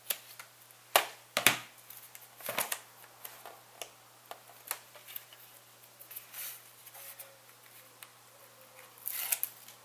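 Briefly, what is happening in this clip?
Scattered clicks, taps and short rustles of hands working a roll of strong double-sided tape and stiff cardstock.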